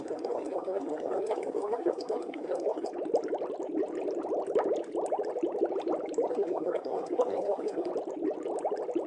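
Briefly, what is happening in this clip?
Air bubbles streaming up through aquarium water: a steady, dense bubbling with no let-up.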